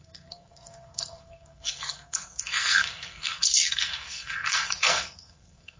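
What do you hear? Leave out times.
Sulcata tortoises biting into and chewing raw vegetables and watermelon.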